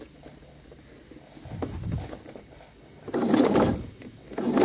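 Domestic sewing machine topstitching a few stitches at a time: a faint short run about two seconds in, then two louder short runs near the end, with quiet pauses between.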